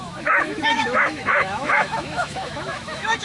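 A dog barking: several sharp barks in quick succession in the first half, then one more near the end.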